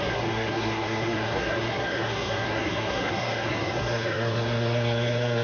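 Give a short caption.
Stihl handheld leaf blower starts and revs up.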